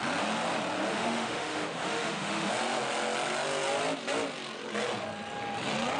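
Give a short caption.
Monster truck engines revving hard, several at once, their pitch rising and falling as the trucks race and jump.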